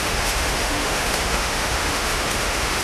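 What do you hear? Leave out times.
Thunderstorm rain falling steadily as an even hiss, with scattered fine drop ticks and a steady low rumble underneath.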